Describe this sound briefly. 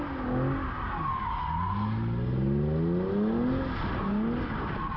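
Lexus RC 350's V6 revving up and falling back several times as the car drifts, with the tyres squealing and skidding on wet pavement.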